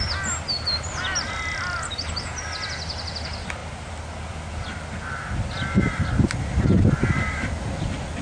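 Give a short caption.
Birds calling: a run of short, harsh, repeated calls throughout.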